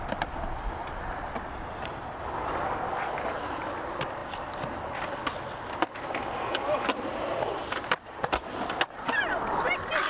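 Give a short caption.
Skateboard wheels rolling steadily over concrete, with sharp clacks now and then from tails popping and boards landing.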